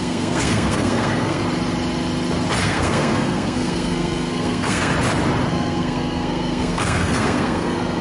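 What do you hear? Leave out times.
Silo corrugated sheet roll forming machine running: a steady motor hum.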